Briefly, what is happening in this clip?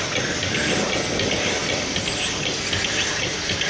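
HERO power hacksaw sawing through a thick steel round bar, its motor- and crank-driven blade frame stroking back and forth. It gives a steady run of light, regular ticks over a faint hiss.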